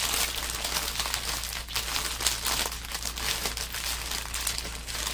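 Thin plastic drill bags crinkling and crackling as they are folded and stuffed into a tight plastic baggie, a dense run of small crackles throughout.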